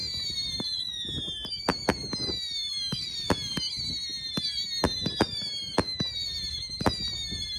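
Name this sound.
fireworks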